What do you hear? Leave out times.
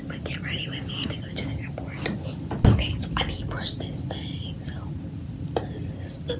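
A girl whispering quietly.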